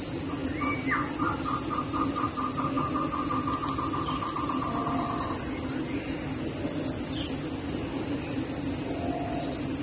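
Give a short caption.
Steady, high-pitched drone of an insect chorus in tropical forest.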